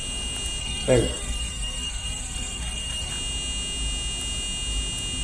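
A micro:bit's speaker sounding a steady, high-pitched buzzing tone from its running pitch program, over a low mains hum.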